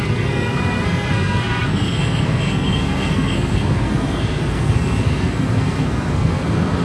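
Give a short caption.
Steady road traffic of motor scooters and cars passing close by, a continuous low engine rumble.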